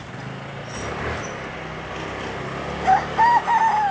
Ln., Sec., Lixing Rd., Sanchong Dist., New Taipei City - Morning market
In the Market, Chicken sounds
Sony Hi-MD MZ-RH1 +Sony ECM-MS907